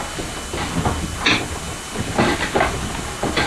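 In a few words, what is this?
potter's wheel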